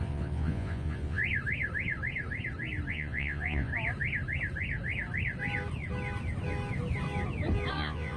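Car alarm sounding: a fast up-and-down warbling tone, about three to four sweeps a second, that starts about one and a half seconds in and switches to a different stepped, repeating tone pattern about two-thirds of the way through. A single thump is heard near the end.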